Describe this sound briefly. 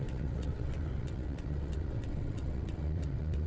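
Car driving, heard from inside the cabin: a steady low rumble of engine and road noise.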